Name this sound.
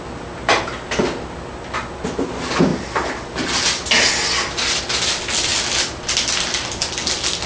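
plastic bag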